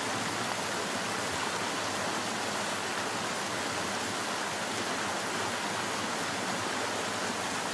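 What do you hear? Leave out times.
Creek water rushing and splashing over rocks in a small cascade, a steady, even rush.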